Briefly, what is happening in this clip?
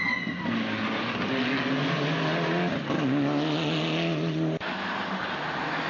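Rally cars at full throttle, one after another: high-revving engines climbing and dropping in pitch through gear changes.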